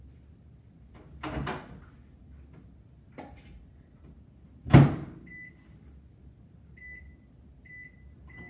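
Countertop microwave oven being loaded and started: a couple of knocks, then the door shut with a loud bang about four and a half seconds in. Four short high keypad beeps follow, and the oven starts running with a steady hum near the end.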